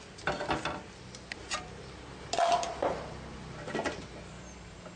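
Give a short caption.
Pots and kitchen utensils knocking and clinking.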